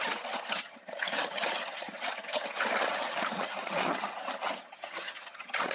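Rustling and crinkling of items being stuffed back into a backpack pocket, with irregular small clinks and knocks throughout.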